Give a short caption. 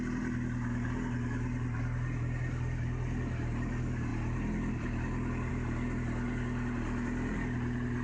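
Yamaha R6's inline-four engine idling steadily through an aftermarket carbon-fibre silencer, with no revving.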